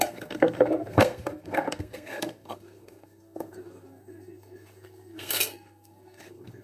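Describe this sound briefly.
A metal utensil tossing chopped salad vegetables in a glass bowl, clinking against the glass.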